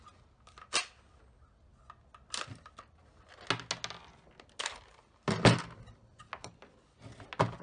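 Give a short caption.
Irregular clicks and clunks of a GSG 522 .22 rifle being handled and cleared, the 110-round drum magazine worked and the rifle set down on a wooden bench.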